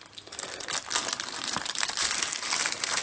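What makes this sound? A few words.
plastic bag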